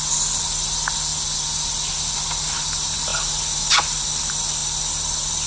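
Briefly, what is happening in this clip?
Steady high-pitched drone of a rainforest insect chorus.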